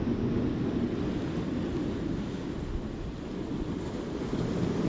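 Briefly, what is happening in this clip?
Rough sea surf breaking on the shore with wind buffeting the microphone: a steady noise, heaviest in the low end.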